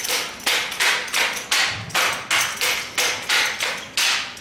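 Sharp slaps of hands striking and gripping a drill rifle in a repeated tick-tock drill manual, about three a second, the pace picking up.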